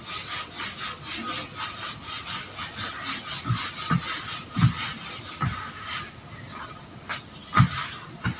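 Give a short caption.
Hands rubbing fabric briskly back and forth, pressing glued cloth down flat onto stiff buckram.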